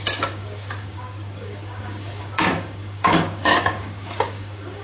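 Sharp knocks and clatters of a plate holding a raw chicken being handled and set down on the kitchen countertop. There are a few scattered knocks, with the loudest cluster between about two and a half and four seconds in.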